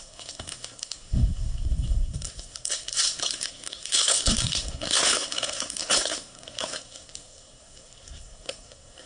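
A trading card pack's wrapper being torn open and crinkled in the hands, with dull handling thumps about a second in and crackling mostly between two and a half and six and a half seconds in.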